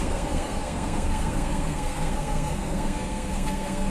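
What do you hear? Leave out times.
Mitsubishi-engined coach running along the road, heard from inside the passenger cabin: a steady engine hum over road noise.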